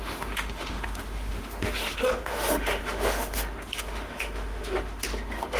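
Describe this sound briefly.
Close-up eating sounds of two people eating vegetable singju salad and rice by hand: steady chewing, crunching and lip smacking made of many small clicks, with a few brief louder sounds.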